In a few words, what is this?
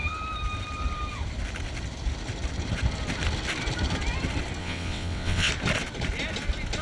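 roller coaster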